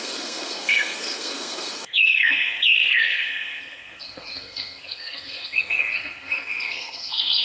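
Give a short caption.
Songbirds singing.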